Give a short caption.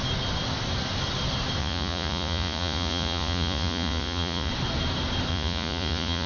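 Steady city street traffic noise.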